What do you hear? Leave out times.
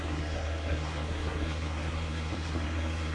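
UTB 445 4x4 DT tractor's diesel engine running at a steady speed as the tractor drives along a road, heard from inside the cab.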